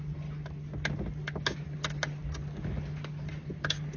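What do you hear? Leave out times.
Scattered small clicks and rattles of wires and plastic spade connectors being handled as a rocker switch is worked out of its panel, over a steady low hum.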